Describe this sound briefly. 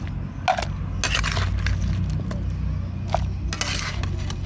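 A metal spatula clinks and scrapes against a wok and a ceramic bowl as stir-fried crabs in their shells are scooped out, with the shells clattering. There are several sharp clinks.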